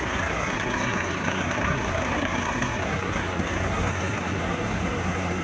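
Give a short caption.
Heavy grain trucks' diesel engines idling close by: a steady, even hum that does not rise or fall.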